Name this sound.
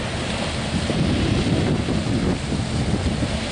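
wind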